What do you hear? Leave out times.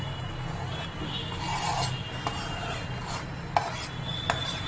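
A utensil stirring thick chocolate Oreo-biscuit cake batter in a steel cake tin, scraping and rubbing around the tin.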